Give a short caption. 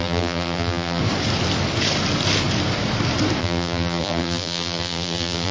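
Plastic-wrapped food boxes and thin plastic tubs crinkling and clicking as they are handled, in scattered short clicks and rustles over a steady hiss.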